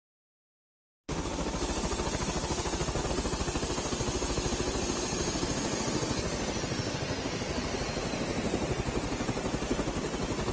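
Helicopter running close by, its rotor chop a fast steady pulsing under a loud rush of engine and rotor wash. It starts abruptly about a second in.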